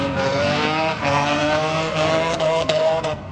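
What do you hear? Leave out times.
Infiniti G35 coupe drift car sliding sideways under high revs, tires squealing, with its engine note climbing steadily.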